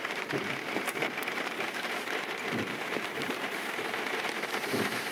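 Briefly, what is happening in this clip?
Rain falling on a car's roof and windshield, heard from inside the cabin: a steady patter of drops.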